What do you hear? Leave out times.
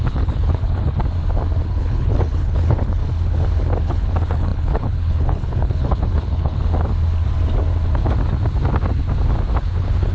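Wind buffeting a helmet-mounted camera's microphone at riding speed, over the steady low rumble of a BMW R1200GS's flat-twin boxer engine.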